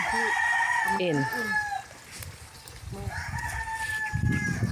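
Rooster crowing twice, each crow a long held call of about two seconds, with a few low thumps near the end.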